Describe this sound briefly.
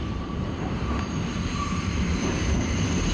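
A 1984 Kawasaki R62 New York subway car running through a tunnel, heard from on board.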